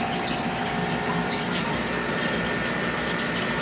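Aquarium water and air bubbling steadily from sponge filters, with a faint steady hum from the pump running.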